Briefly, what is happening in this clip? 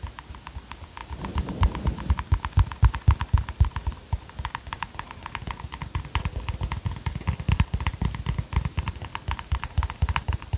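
Fingertips and nails tapping and scratching quickly on a plastic slime-tub lid.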